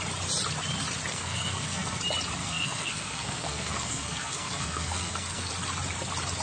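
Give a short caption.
River water trickling and flowing steadily.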